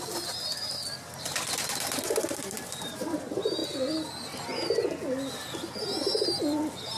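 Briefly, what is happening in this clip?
Domestic pigeons cooing, repeated low throaty coos over thin, high squeaking calls of squabs begging as they are fed in the nest boxes.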